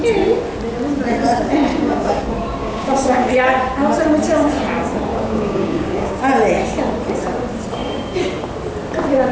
Leuven, Belgique - Old passers in the street
Old persons walking in a cobblestones street, distant sound of a quiet park.
Leuven, Belgium